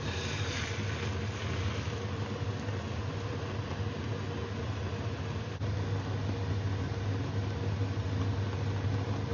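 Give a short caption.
Steady low mechanical hum of a kitchen fan over a gas stove, with a few brief bursts of sizzling from food frying in a pan.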